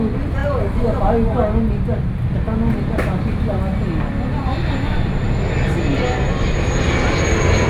Fuji Rd., Hualien City - In front of the convenience store
In front of the convenience store, Traffic Sound, Chat, Fighter flying through
Binaural recordings
Fu'an Road, Hualien County, Taiwan, 27 August 2014, 20:06